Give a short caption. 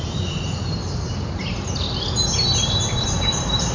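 Small songbirds singing and chirping, many short overlapping calls and trills, over a low steady background rumble.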